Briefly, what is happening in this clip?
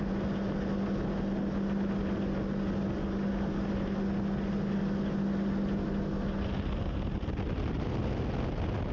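Mercury outboard motor running a boat at speed, with a steady engine hum over the rush of the wake and wind on the microphone.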